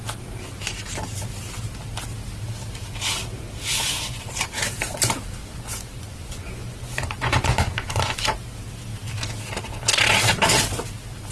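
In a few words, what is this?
paper pages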